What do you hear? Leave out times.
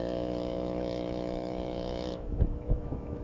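A motor vehicle's engine running steadily close by, an even droning hum.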